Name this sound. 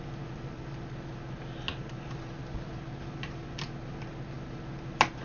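screwdriver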